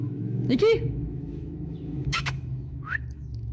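A woman calls a pet by name, then makes a brief sharp click and a short rising whistle to call it, over a steady low hum.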